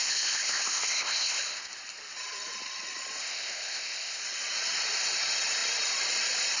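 Dense crackling and crunching as a car tyre rolls slowly over small objects on asphalt, crushing a clay pot of sweets and then pressing onto a plastic maraca, with the car's engine running underneath. The noise drops briefly about a second in.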